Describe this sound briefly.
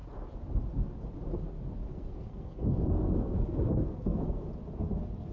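Rolling thunder.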